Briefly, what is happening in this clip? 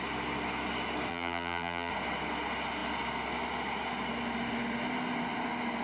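Volvo EC210 crawler excavator's diesel engine running steadily under working load.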